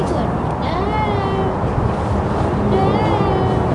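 Puppies whining: two short, high, wavering whines, one about a second in and another near three seconds, over a steady low rumble.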